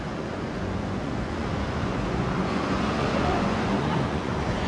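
Steady city street ambience: a low hum of traffic, growing slowly louder.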